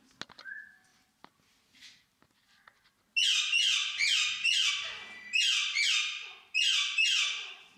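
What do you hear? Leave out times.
Indian ringneck parakeet nestlings giving harsh, raspy begging calls as the hen feeds them.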